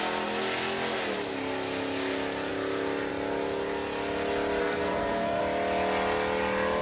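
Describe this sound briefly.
A Ram 1500's Hemi V8 making a drag-strip launch.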